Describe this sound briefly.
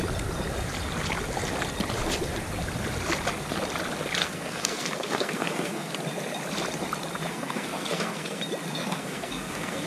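Wind buffeting the microphone in gusts.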